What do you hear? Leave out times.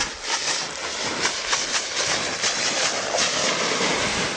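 A board sliding fast down a loose volcanic gravel slope.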